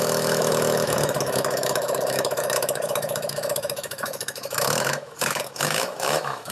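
Yamaha XS650 chopper's parallel-twin engine idling steadily just after being kick-started, with a few short louder bursts over its last few seconds.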